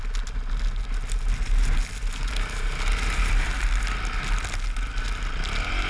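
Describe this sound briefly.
Dirt bike engine running as it rides through snow, under a heavy steady rumble of wind on the helmet-mounted microphone.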